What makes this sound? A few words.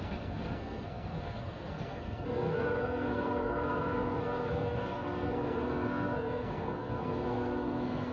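freight train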